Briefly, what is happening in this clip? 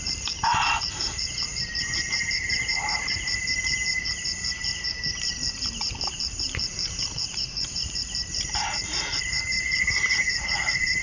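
Night chorus of crickets and other insects: a steady, high, fast-pulsed trill over a constant high hiss.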